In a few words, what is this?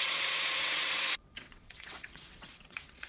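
angle grinder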